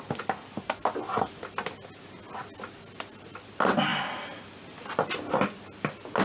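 Plastic air box of an MBK Spirit scooter engine being pushed and worked into place: a run of light plastic clicks and knocks, with one sharp, louder knock about three and a half seconds in followed by a short scraping rub.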